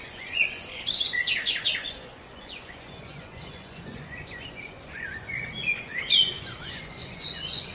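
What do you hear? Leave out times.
Songbirds singing in a woodland dawn-chorus manner.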